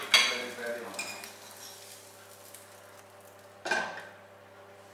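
Kitchen clatter of a metal utensil against a frying pan and dishes on a gas stove: a couple of sharp clinks at the start, a lighter one about a second in, and a louder knock about four seconds in, with faint frying sizzle between them.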